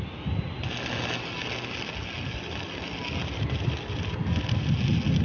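Stick-welding arc crackling steadily as a bead is run on steel rebar of an anchor bolt cage. The arc strikes about half a second in.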